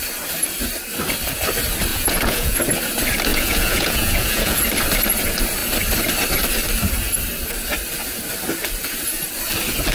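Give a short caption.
Mountain bike being ridden over a rough trail: tyres running on dirt, with the bike's chain and parts rattling and clicking over bumps.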